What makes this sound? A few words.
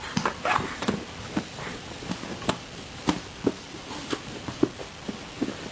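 dog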